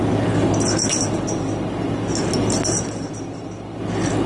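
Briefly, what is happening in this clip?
A cat batting and grabbing at a feather-stick toy on a leather chair: uneven rustling and scraping with scattered light clicks and a few sharper taps.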